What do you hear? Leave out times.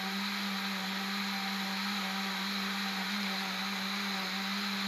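Arno Power Max 1000-watt six-blade blender churning a jar of water filled to its 1.75-litre liquid limit.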